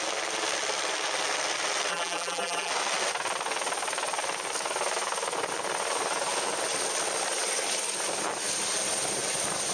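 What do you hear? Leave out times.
Eurocopter AS350 B3 Écureuil helicopter flying overhead.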